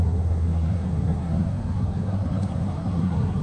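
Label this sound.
vehicle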